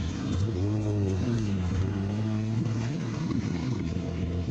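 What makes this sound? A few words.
vehicle engine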